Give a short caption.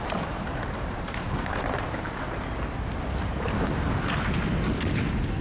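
Outdoor city ambience: wind buffeting the microphone over a steady rumble of distant traffic, with a few short, sharp clicks scattered through it.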